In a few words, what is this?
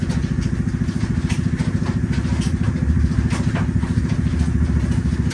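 motor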